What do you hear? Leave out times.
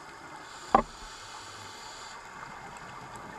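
Scuba diver's regulator breathing heard through an underwater camera housing.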